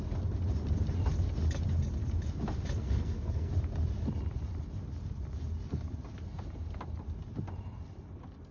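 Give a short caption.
Car cabin noise on a rough, muddy track.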